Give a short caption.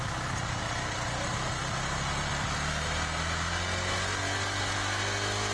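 Honda Dream Yuga motorcycle's small single-cylinder four-stroke engine idling, its speed drifting slowly up and down as the carburettor is tuned for fuel economy.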